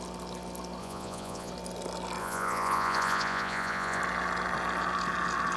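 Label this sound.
sponge filter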